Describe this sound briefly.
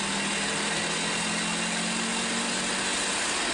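Engine of a 1984 Audi 4000 race car heard from inside its stripped, caged cabin, running hard on track over road and wind noise.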